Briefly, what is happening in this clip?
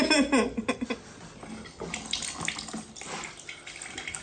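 Manual lever juicer pressing sweet lime, the juice trickling and splashing into a steel tumbler.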